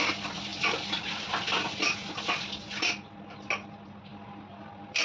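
Kitchen utensils clinking and scraping against a metal cooking pot: a run of sharp knocks and clicks for about three seconds, then quieter, with one more clink near the end. A low steady hum runs underneath.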